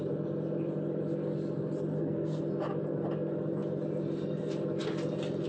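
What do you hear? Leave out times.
Old electric sewing machine running as it stitches.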